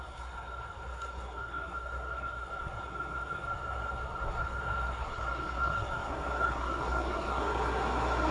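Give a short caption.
A train approaching and going past on the railway line.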